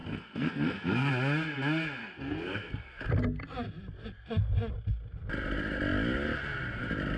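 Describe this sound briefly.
Dirt bike engine revving, its pitch rising and falling again and again as the throttle is worked.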